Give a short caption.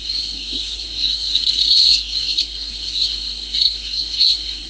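Dense wildlife chorus of many high, rapid chirping calls.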